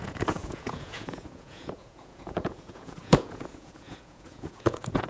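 Handling noises as a flexible plastic dust-collection hose is fitted onto the inlet of a plastic bucket-lid dust separator and its hose clamp worked: scattered light clicks and knocks, with one sharper click about three seconds in and a few more near the end.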